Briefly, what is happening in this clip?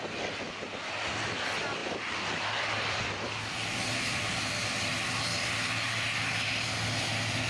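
CASA C-295's two Pratt & Whitney Canada PW127 turboprop engines and propellers running as the aircraft slows and taxis after landing.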